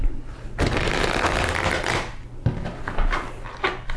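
A deck of tarot cards being riffle-shuffled by hand: a rapid flutter of cards flicking together for over a second, then softer riffling as the deck is bridged, and a sharp tap near the end.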